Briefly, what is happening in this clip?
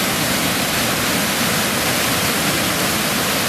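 Waterfall's white water pouring over rock ledges, a loud, steady, unbroken rush of water.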